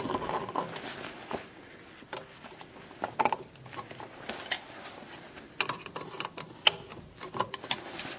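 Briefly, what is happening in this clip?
Irregular metallic clicks, taps and scraping as water pump pliers and gloved hands work a car's mechanical thermostat and its wire frame into an aluminium thermostat housing.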